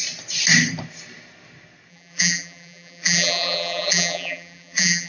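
Five sharp clicks or taps at irregular intervals, some followed by a brief rustle.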